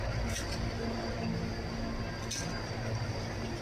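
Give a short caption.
A kitchen knife slicing a fresh bamboo shoot into thin strips.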